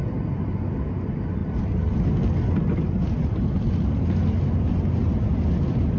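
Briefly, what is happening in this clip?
Steady low roar of a flydubai Boeing 737's engines and airflow heard inside the passenger cabin.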